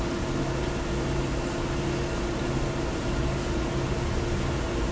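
A steady low hum with a few held tones over a faint hiss, unchanging throughout, like ventilation or electrical background noise.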